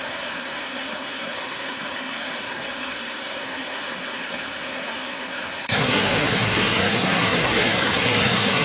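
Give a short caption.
Rushing water of waterfalls.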